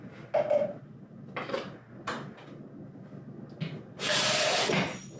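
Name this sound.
shaker bottle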